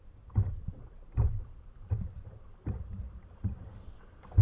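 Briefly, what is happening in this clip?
River water slapping and splashing against a kayak's bow as it runs through a riffle.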